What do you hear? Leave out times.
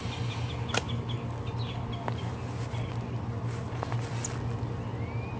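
Long-handled loppers snipping through moringa stems.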